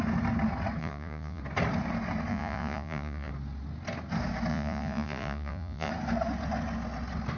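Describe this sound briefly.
A Caterpillar hydraulic excavator's diesel engine runs steadily, rising and falling as the bucket teeth scarify an old double bituminous surface treatment (DBST) road surface. Broken bitumen slabs give repeated scraping and sharp cracks and knocks.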